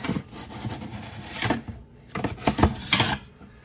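Metal heat sink of an FPGA miner's hashboard scraping and sliding against the metal chassis as the board is pulled out of a tight-fitting slot, in several short scrapes.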